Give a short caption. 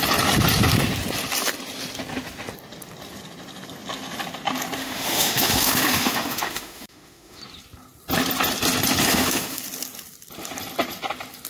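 Mountain bike ridden on a dry dirt trail: tyres rolling and skidding over loose dirt and gravel, the noise rising and fading in several swells as the rider passes, with sharp knocks from the bike.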